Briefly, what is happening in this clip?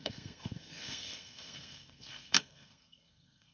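Plastic air filter housing cover of a Toyota Yaris being handled and seated, with rustling and scraping plastic.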